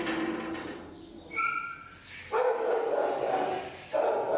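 Dog barking repeatedly, loudest in the second half.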